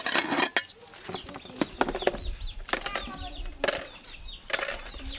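Chickens clucking, with sharp clinks and clatter of pots and basins being handled.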